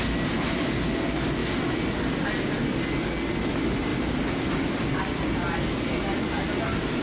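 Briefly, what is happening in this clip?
Inside a Long Island Rail Road commuter car running along the track: a steady rumble of wheels and running gear, a faint high whine held throughout, and occasional light clicks from the rails.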